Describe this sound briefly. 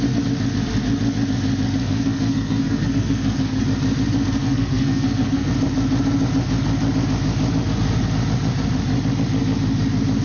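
Turbocharged Subaru flat-four engine fitted with aftermarket Crower camshafts, idling steadily with the hood open.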